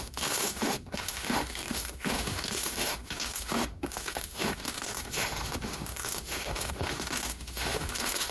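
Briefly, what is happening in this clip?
Hands squishing, folding and pressing a thick jelly slime, giving wet crackling pops.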